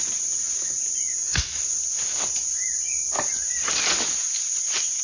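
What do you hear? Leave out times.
An axe chopping into wood on the forest floor.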